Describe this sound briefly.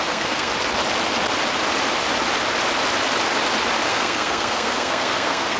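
Heavy rain pouring steadily on a tent, a dense even hiss.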